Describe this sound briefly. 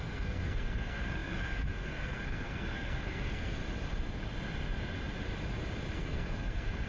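A Penn Mag multiplier fishing reel being wound in steadily, its gears giving a continuous whirr, over the wash of small waves on shingle and a low rumble on the microphone.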